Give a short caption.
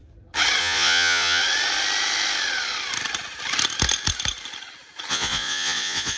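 Hitachi H41SA2 electric demolition hammer (1050 W) run with its chisel bit in the air: motor whine and a rapid rattling of the hammer mechanism.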